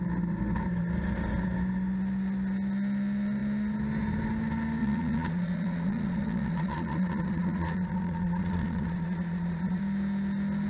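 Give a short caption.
Mitjet race car's engine heard from inside the cockpit at racing speed, loud and continuous. Its pitch sinks and climbs and jumps sharply several times as the driver brakes, accelerates and changes gear.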